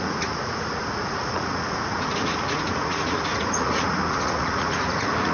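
Steady high-pitched insect trilling, with two brief high chirps from hummingbirds a little past the middle and a few faint ticks near the end.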